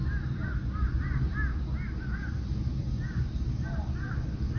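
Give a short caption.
Birds calling: a run of quick chirping calls.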